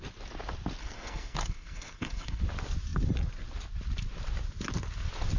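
Footsteps and hand-holds scrambling over loose summit rock: irregular knocks and scrapes of rock underfoot, over a low rumble of wind on the microphone.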